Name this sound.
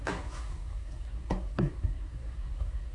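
smartphone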